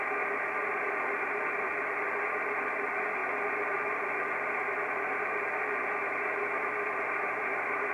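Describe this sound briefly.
Kenwood TS-680S transceiver tuned to 50.148 MHz on the 6-metre band, giving a steady hiss of receiver and band noise through its speaker, with no station coming through.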